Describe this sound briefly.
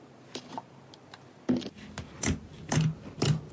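Clear jelly slime squeezed and pressed by hand: sharp wet clicks and pops of trapped air.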